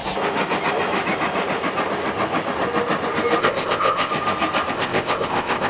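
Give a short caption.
SNCF 141 R Mikado steam locomotive running under steam, its exhaust beats coming in a rapid, even rhythm.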